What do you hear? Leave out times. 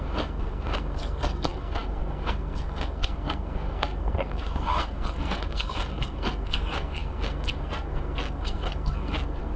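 Close-miked biting and chewing of a frozen white jelly dome with fruit pieces: many small crisp crunches and crackles as bits snap off, over a steady low hum.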